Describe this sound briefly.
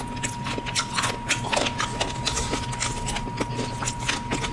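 Close-miked chewing with irregular wet mouth clicks and smacks, over a faint steady electrical hum.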